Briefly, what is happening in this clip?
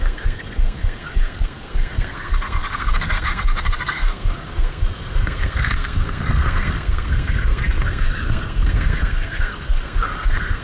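Emperor penguin colony calling: many overlapping warbling calls of adults and chicks.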